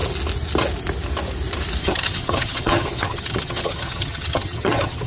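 Garlic and ginger frying in butter in a pan, a steady sizzle broken by irregular sharp pops and crackles.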